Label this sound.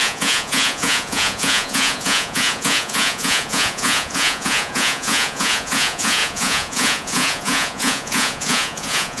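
spray bottle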